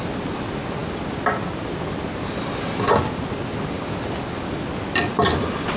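Scattered soft clicks and knocks as butcher's twine is tied off and cut with a knife over a wooden cutting board, the loudest knock about five seconds in.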